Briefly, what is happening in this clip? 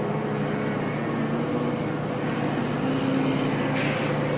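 Electric motor and 13x7 propeller of a 48-inch Extreme Flight Laser RC aerobatic plane droning, the pitch shifting up and down as the throttle changes.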